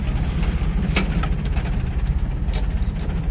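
Toyota 4Runner engine idling along in gear, heard from inside the cab, with the truck crawling in low range through its rear transfer case. The hum is steady and low, with a couple of light clicks.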